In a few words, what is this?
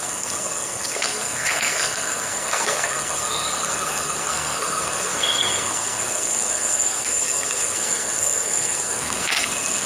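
water splashing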